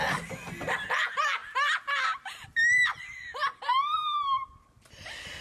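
A girl shrieking and gasping in quick short cries from the shock of a bucket of ice water dumped over her, mixed with laughter; a shrill cry about three seconds in is followed by a long falling wail before it dies down.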